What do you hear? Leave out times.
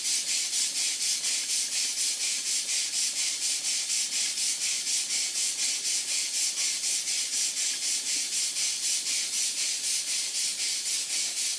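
Small horizontal model steam engine running steadily on live steam.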